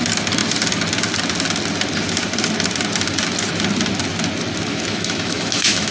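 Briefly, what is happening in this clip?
Light rustling and tapping of a paper sewing pattern as hands slide it into place and smooth it flat on folded fabric, over a steady background hiss and hum.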